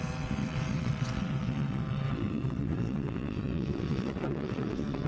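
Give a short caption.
Converted Homelite 30cc two-stroke gasoline engine on a giant-scale RC plane buzzing at high throttle as the plane takes off and climbs away.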